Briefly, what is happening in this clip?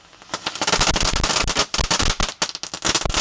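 A cluster of small disc-shaped fireworks going off on concrete.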